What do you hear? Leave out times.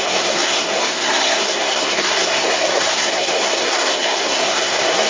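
Horizontal band saw mill cutting lengthwise through a large log, a steady dense sawing noise with the machine running.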